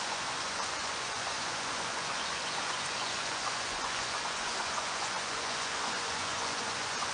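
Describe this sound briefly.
Steady rain.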